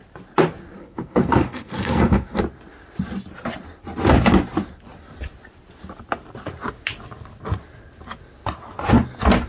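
Hands handling the plastic body panels and under-seat storage bin of a Yamaha X-Max 125 scooter: irregular clicks, knocks and scrapes of plastic, loudest about four seconds in and twice near the end.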